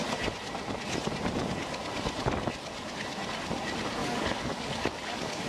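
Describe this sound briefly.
Express passenger train running at speed, heard through an open coach window: wheels clattering over rail joints over a steady rushing of track and air noise, with a faint steady high whine.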